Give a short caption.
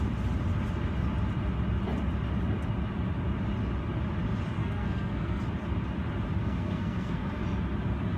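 Running noise of a Senboku Rapid Railway 7020 series electric train, heard inside the driver's cab: a steady low rumble of wheels on track.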